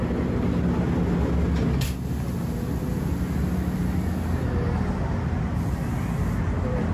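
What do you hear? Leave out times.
A steady mechanical drone with hiss.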